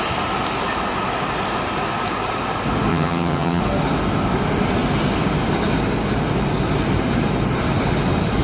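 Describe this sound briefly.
C-class (Alstom Citadis) tram approaching on street track and drawing up alongside.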